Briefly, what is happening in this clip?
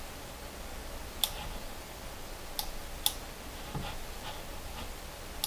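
Computer mouse clicking: single sharp clicks at irregular intervals, about eight in all, over a faint low hum.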